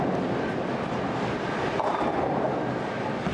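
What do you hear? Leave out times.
Bowling alley din.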